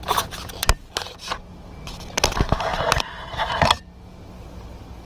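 Handling noise at the snake enclosure: a string of sharp clicks and knocks, then a busier stretch of knocking and scraping that cuts off suddenly about three and a half seconds in.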